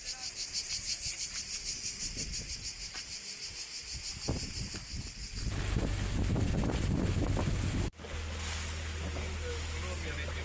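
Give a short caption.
Insects chirring in a fast, even pulse over gusts of wind buffeting the microphone.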